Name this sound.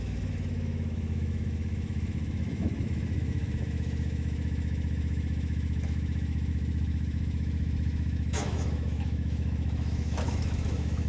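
lawn mower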